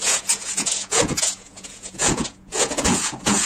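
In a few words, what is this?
scraping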